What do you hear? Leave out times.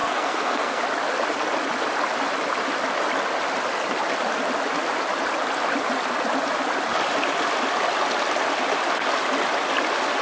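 Mountain creek flowing.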